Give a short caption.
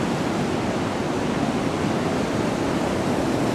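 Water rushing over a mill weir and churning through the mill race, a steady, unbroken rush.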